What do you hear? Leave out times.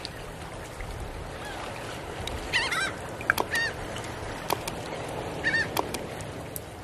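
Birds calling over steady outdoor background noise.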